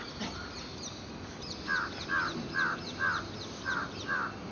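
A crow cawing six times in a row, about two caws a second, starting about two seconds in.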